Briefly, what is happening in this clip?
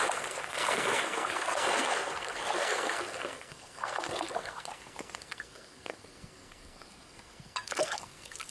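People wading through a shallow, muddy stream.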